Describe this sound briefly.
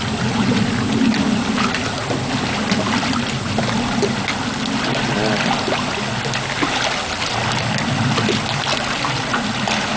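Lake water lapping and trickling against a boat's hull.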